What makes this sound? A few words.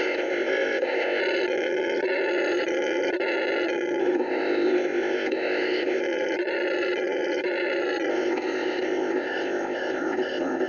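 howler monkey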